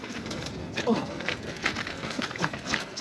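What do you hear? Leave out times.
Full-suspension mountain bike, a 2021 Scott Spark 970, riding fast down a dirt bike-park trail.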